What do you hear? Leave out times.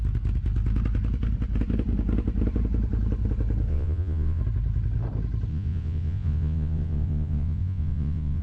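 ATV engine running steadily, with a constant clatter and rattle from the machine.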